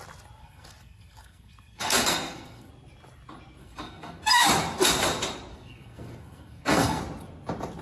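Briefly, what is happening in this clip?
Four loud slams, each with a short ringing tail.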